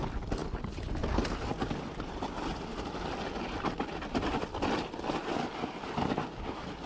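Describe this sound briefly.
Mountain bike rolling fast down a rocky trail: tyres crunching over loose rock and gravel, with a steady rattle of small knocks from the bike over the bumps.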